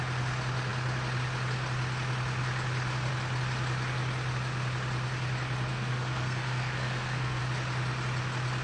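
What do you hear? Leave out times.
Steady low drone of idling emergency-vehicle engines, with indistinct voices in the background.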